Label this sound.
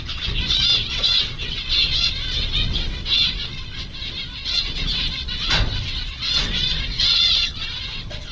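zebra finch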